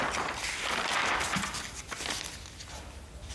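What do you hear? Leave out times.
Large newsprint pages of a bound newspaper volume being turned by hand.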